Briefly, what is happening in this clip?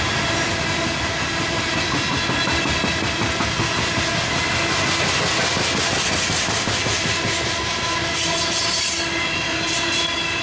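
Freight train of coal cars rolling past close by: steel wheels clattering over the rail joints in a rapid clickety-clack, with a steady ringing squeal from the wheels on the rail.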